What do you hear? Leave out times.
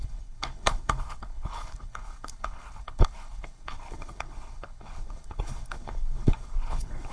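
Plastic handle housing of a demolition hammer being worked apart by hand.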